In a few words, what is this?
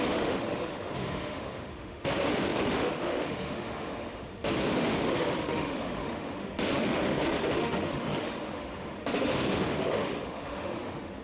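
fireworks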